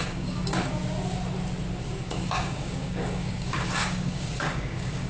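Metal spatula clicking and scraping against a metal baking tray as baked biscuits are lifted and flipped over: about six sharp clicks, the loudest about halfway through, over a low steady hum.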